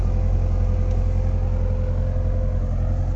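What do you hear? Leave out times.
Mahindra Arjun Novo 655 tractor's diesel engine running steadily under load as it pulls a three-bottom Lemken reversible mouldboard plough through the soil.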